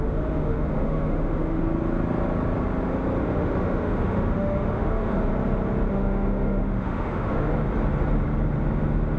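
Chevrolet Camaro driving at a steady pace, its engine running at an even note under steady tyre and road noise, heard from inside the cabin.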